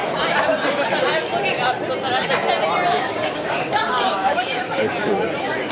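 Steady chatter of many diners and passers-by talking at once, a babble of overlapping voices.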